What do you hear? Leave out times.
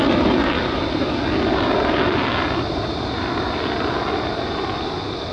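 F-35A's single F135 turbofan jet engine running in afterburner as the fighter climbs away, its roar fading steadily into the distance.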